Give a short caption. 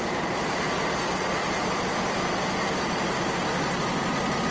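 GE 7FDM12 twelve-cylinder medium-speed marine diesel, a ferry's #2 main engine, running steadily at about 660 rpm, heard up close in its engine room. A steady high whine sits over the engine's din.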